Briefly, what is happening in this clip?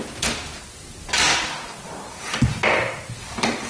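Small hand plane cutting a bevel along the edge of a lead-tin organ-pipe sheet: several short scraping strokes.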